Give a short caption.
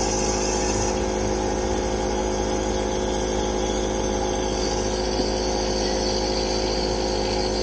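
Compressor nebulizer running steadily, its small motor giving an even, multi-toned hum that does not change.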